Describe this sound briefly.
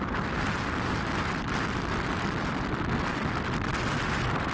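Strong wind buffeting the microphone: a loud, steady rushing noise with a rumbling, gusting low end.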